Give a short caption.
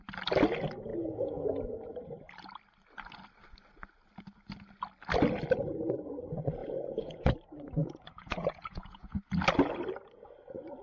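Swimming-pool water splashing and gurgling as someone moves in it.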